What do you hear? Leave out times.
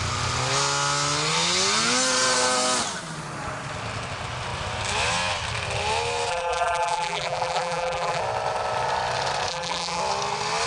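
Two-stroke Arctic Cat snowmobiles, a Crossfire 600 twin and a ZRT 800 triple, running and revving as they pass.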